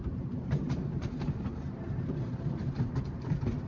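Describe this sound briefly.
A 10¼-inch gauge miniature steam train running along: a steady low rumble of the carriage wheels with frequent irregular clicks over the track.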